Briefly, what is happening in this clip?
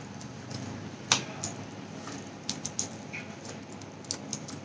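Tarot cards handled in the hands, giving scattered light clicks and taps of card against card.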